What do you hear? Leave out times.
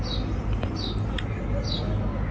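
Birds calling outdoors.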